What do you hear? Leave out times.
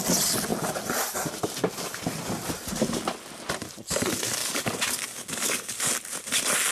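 Cardboard shipping box being opened by hand: flaps and contents scraping and knocking.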